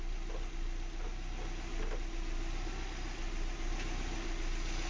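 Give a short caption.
Freshly rebuilt EJ255 2.5-litre turbocharged flat-four of a 2005 Subaru Legacy GT idling steadily with a constant hum.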